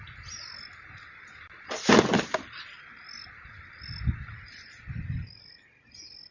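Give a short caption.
Water sloshing and pouring as a plastic-jug fish trap is lifted and handled in shallow river water.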